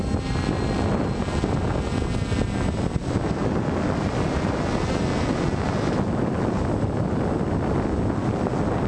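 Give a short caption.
DJI Phantom 1 quadcopter's electric motors and propellers buzzing in flight, heard from the camera on the drone, with wind rushing over the microphone.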